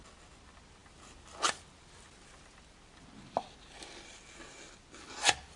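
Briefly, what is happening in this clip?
Flat spreader scraping car body filler out of a tin.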